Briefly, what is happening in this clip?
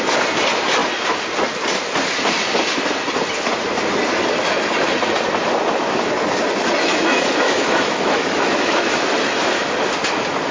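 Freight cars rolling steadily past close by: a continuous rumble and rattle of the cars, with steel wheels clicking over the rail joints.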